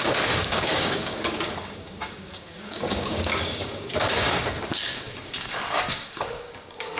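Scattered sharp metallic knocks and clunks of hand tools and a tool-cabinet drawer as a machinist fetches a tool to adjust the chuck of a crankshaft grinding machine. The loudest clunk comes a little past halfway.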